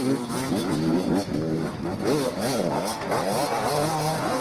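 Enduro motorcycle engine revving up and down in repeated short throttle blips, its pitch rising and falling sharply several times.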